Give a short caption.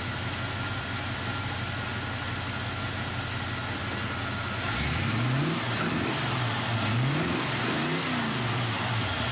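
A muscle car's carbureted V8 idling steadily.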